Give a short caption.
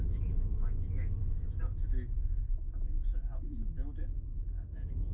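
Steady engine and road rumble heard inside a moving vehicle, with indistinct voices chattering over it.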